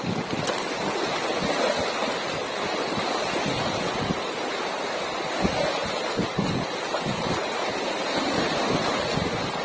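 Wind buffeting the microphone in irregular low gusts over a steady rush of sea water.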